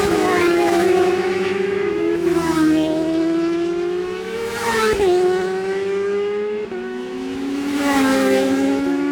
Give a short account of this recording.
the steve henshaw gold cup 2022 ... 600cc qualifying group 1 ...group two ... dpa 4060s on t-bar on tripod to zoom h5 ...